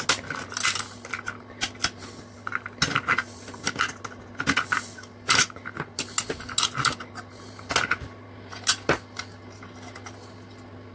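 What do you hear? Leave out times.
Irregular light clicks and taps of a small metal Tonka toy truck body and its parts being handled and worked apart by hand, with a faint steady hum underneath.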